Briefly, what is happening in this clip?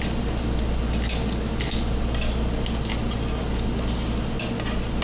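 Black plastic slotted spatula scraping and tapping against a frying pan as noodles are scooped into a glass bowl. It makes faint scattered clicks.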